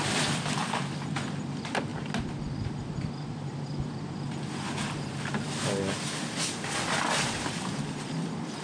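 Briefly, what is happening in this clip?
Outdoor ambience at an open window: a steady low hum and insects buzzing and chirping. Scattered rustles and small knocks come from clothing and dry vines on the sill being moved.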